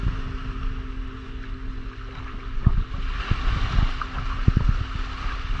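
Wind buffeting the microphone while small waves wash over sand and rocks at the water's edge, the wash louder from about two and a half seconds in. A steady low hum underneath fades out about two and a half seconds in.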